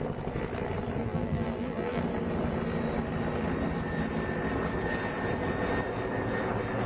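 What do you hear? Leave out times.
Firefighting helicopter flying close past, its rotor blades beating rapidly and steadily.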